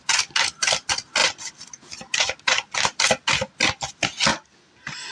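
A deck of tarot cards being shuffled by hand, a quick run of light card clicks about four a second that stops about four and a half seconds in, followed by a short soft rustle of the cards.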